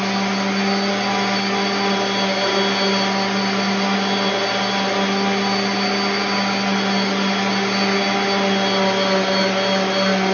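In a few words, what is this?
orbital sander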